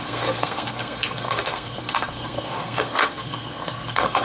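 Irregular light clicks and taps of a plastic airsoft magazine being handled and pushed into a tape-covered canvas pouch, the sharpest about three seconds in.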